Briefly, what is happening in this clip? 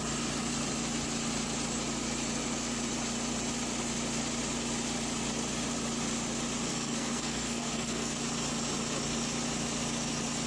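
Woodland Mills HM122 band sawmill running steadily under load, its engine driving the band blade through a pecan cant.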